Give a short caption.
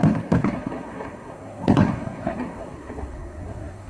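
Aerial fireworks shells bursting.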